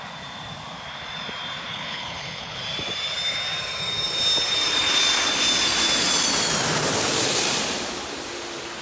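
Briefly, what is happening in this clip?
Large jet airliner on final approach passing low overhead.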